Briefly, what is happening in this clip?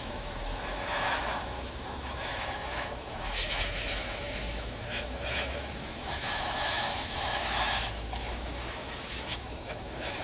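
Gravity-feed airbrush spraying paint with a steady hiss that swells in short passes.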